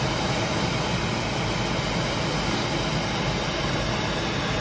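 Steady rush of air flowing over a Duo Discus glider's canopy and fuselage in flight, heard from inside the cockpit. It is pure wind noise with no engine, as the glider has none.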